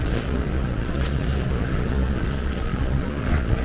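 Ambient noise of an airport terminal hall: a steady low rumble with a few faint scattered clicks.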